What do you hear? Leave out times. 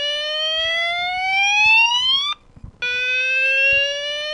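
Banshee 32-tone fire alarm sounder on its slow-sweep tone.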